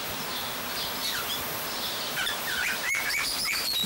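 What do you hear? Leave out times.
Immature cockatiel chirping and practising whistles: short scratchy chirps throughout.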